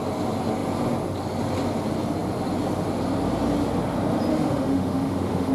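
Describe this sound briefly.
W. S. Darley Champion mechanical warning siren coasting at low speed after its test, its rotor giving a low drone. Four brief sharp sounds break in during it.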